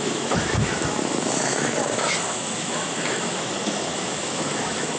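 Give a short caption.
Small battery-powered vibrating toy bugs buzzing as they skitter over a vinyl floor, with scattered sharp clicks as they knock about.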